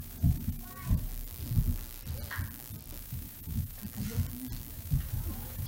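Footsteps on a stage platform: a run of low, muffled thuds roughly every half second.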